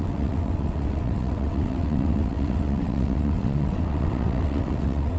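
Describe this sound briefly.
Tyne and Wear Metrocar heard from inside the passenger saloon while running between stations: a steady, loud low rumble of the wheels and running gear, with a faint steady whine above it.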